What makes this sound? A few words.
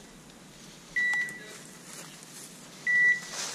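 dog collar beeper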